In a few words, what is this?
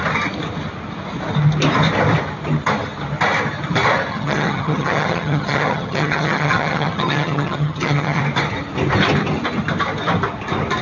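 hydraulic breaker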